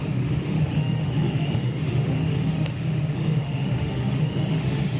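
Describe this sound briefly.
A diesel-hauled passenger train heard from inside a coach as it rolls along the track: a loud, steady running noise of wheels, rails and the D445 diesel locomotive ahead.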